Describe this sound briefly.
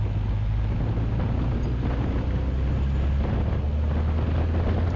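Onboard sound of an open-cockpit Seven-style race car at racing speed: the engine running hard under heavy wind buffeting on the microphone.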